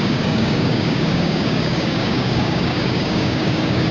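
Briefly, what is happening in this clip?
Steel mill machinery running: a loud, steady, even hiss with faint low hums that come and go.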